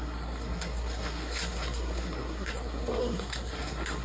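Paper card and envelope handled and rustled in the hands, a few short crisp crackles, over a steady low hum. A brief falling voice sound about three seconds in.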